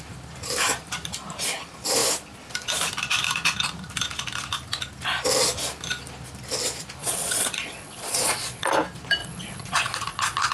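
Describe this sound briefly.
Metal spoons clinking against small glass cups, with noodle slurping and chewing between.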